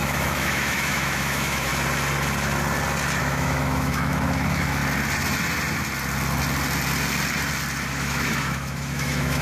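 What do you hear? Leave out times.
Lamtrac LTR6125 forestry mulcher's diesel engine running steadily under load while its Denis Cimaf 180D mulching head shreds brush.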